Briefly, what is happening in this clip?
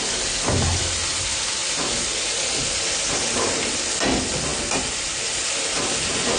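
Steady sizzle of hot oil on a gas stove: chopped onion, tomato and green chilli frying in a pan, and slices of bread toasting in oil on a flat griddle.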